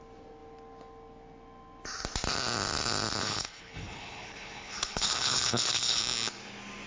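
MIG welding arc from a Lincoln POWER MIG 210 MP laying tack welds on steel railing: two loud bursts of crackling arc, each about a second and a half, starting about two seconds in and again about five seconds in.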